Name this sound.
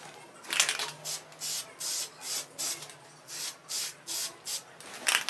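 spray paint can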